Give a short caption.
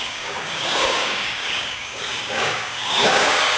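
Radio-controlled monster truck driving on a hard floor: a rushing noise of motor and tyres that surges and fades as it accelerates and turns, with a few sharp knocks, over background voices.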